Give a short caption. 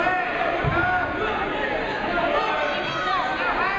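Echoing chatter of spectators in a gymnasium.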